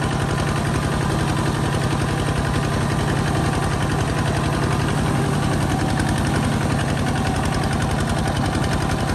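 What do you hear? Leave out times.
Kubota ZT140 two-wheel walking tractor's single-cylinder diesel engine running steadily under load as the tractor drives through mud, a fast, even chugging.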